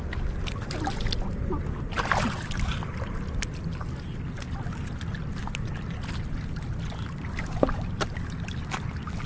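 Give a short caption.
Scattered splashes and sloshing in shallow muddy water as stranded catfish thrash and people wade barefoot.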